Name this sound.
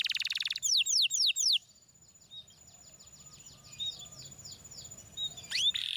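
canary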